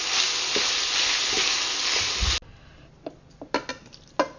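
Ground beef and onions sizzling in a frying pan as they are stirred with a wooden spoon. The sizzle cuts off suddenly a little under two and a half seconds in, followed by a few light scrapes and knocks of the wooden spoon on the pan as the cooked meat is spooned into the slow cooker crock.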